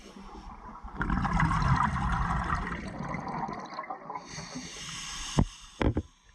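Underwater bubbling and water rush picked up through a submerged camera, swelling for a couple of seconds about a second in and then fading, followed near the end by two sharp knocks.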